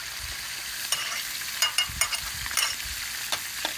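A metal utensil clinks and taps against a china plate about eight times, the sharpest strikes around two seconds in, as salad is served. A steady hiss runs underneath.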